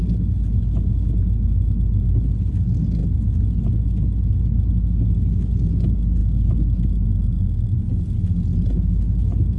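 Steady low rumble of a car driving on a wet road, heard from inside the cabin: engine and tyre noise.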